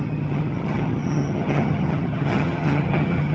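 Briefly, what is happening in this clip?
Train crossing a steel truss bridge, heard from aboard: a loud, steady rumble of wheels on the rails and bridge girders with dense clatter.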